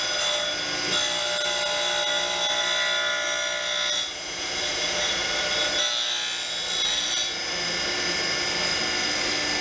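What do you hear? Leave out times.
Reid surface grinder's abrasive wheel grinding the steel back rail of the chuck with the side of the wheel.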